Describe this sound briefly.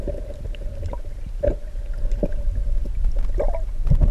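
Muffled underwater sound picked up by a GoPro Hero3 Silver in its waterproof housing.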